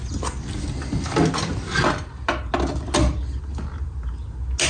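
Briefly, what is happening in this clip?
Handling noise and a series of sharp plastic clicks and knocks as the cable of a Tesla 13 A portable charger is moved and its plug pushed into a wall-socket RCD adapter.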